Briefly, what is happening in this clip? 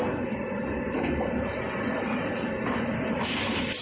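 Kitchen towel and toilet paper roll making machine running, a steady mechanical rumble and rattle from its rollers and drive with a few sharp knocks.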